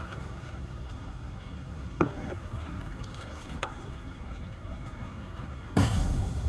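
A metal spoon stirs and lifts thick chicken curry in a metal tray, clinking sharply against the tray twice, over a steady low hum. About five and a half seconds in, a louder rushing background noise comes in.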